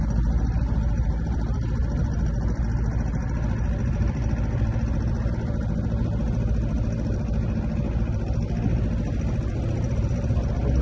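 Tour boat's engine running steadily, a low drone under a wash of noise, growing a little louder near the end.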